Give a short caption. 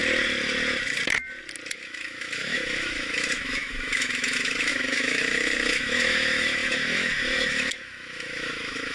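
Off-road dirt bike engine revving hard as it climbs a rocky trail.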